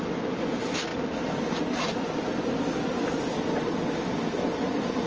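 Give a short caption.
Lastochka (Siemens Desiro RUS) electric train heard from inside the carriage: a steady low hum.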